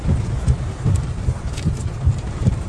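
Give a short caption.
4x4 vehicle driving slowly over a rough, muddy road: a low rumble with irregular thumps and knocks as the body and suspension jolt through ruts, and a few faint high ticks.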